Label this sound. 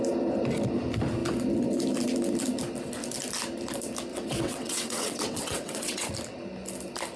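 card pack wrapper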